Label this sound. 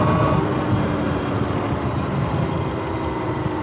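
electric motorbike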